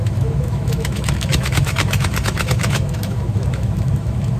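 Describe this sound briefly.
Rice and ham frying in a frying pan on a gas stove over a steady low hum.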